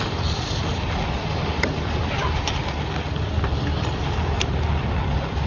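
A few scattered sharp clicks as a perforated metal skimmer knocks against river snail shells on a wire grill grate, over a steady low rumble and a light hiss.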